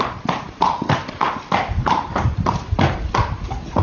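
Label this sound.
horse hooves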